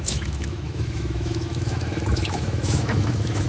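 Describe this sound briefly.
Steady low rumble.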